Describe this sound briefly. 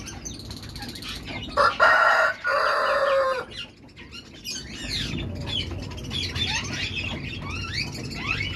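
A flock of budgerigars chattering and warbling steadily.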